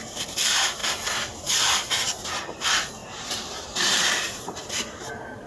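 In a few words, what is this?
sand crumbling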